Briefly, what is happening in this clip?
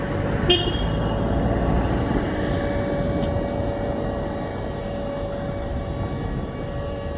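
Skyjack SJIII-3226 electric scissor lift raising its platform.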